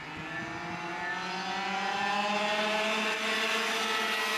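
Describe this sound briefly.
A pack of two-stroke racing kart engines at full throttle, several engine notes overlapping.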